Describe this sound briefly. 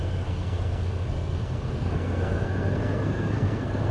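Kawasaki Z1000SX inline-four engine running as the motorcycle rides a winding descent, steady and loud, with a whine that rises and falls in pitch with engine speed.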